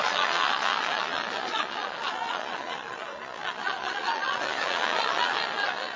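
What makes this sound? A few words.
audience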